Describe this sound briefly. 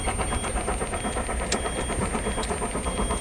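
Suzuki Jimny driving slowly, its engine and road noise heard as a steady low rumble from inside the cabin.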